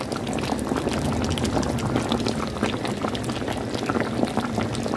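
Chicken and potato curry simmering in the pan, the thick gravy bubbling with a steady, dense patter of small pops.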